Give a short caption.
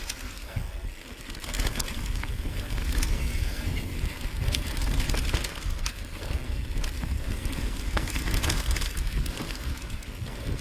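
Mountain bike descending a dirt singletrack at speed: tyres rumbling over the trail and roots, with a stream of sharp rattles and knocks from the bike as it is jolted over bumps.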